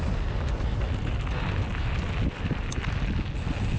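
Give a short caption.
Wind buffeting the microphone of a camera riding along on a mountain bike descending fast, with a steady low rumble and scattered clatter from the bike on rough trail.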